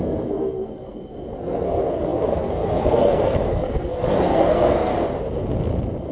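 Wind from a tandem paraglider's flight buffeting an action camera's microphone: a loud, rumbling rush that dips briefly about a second in, then picks up again.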